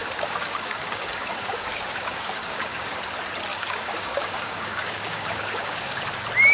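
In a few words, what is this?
songbird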